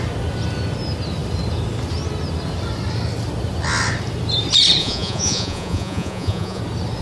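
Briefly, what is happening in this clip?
Parakeet giving short, shrill squawks.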